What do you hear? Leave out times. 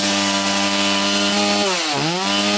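Stihl MS180 two-stroke chainsaw running just after starting: it idles steadily.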